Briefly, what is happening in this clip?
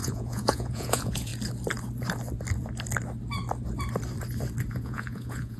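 Shih Tzu puppy crunching and chewing cabbage leaves: a quick, uneven run of crisp bites and smacks throughout, over a steady low hum.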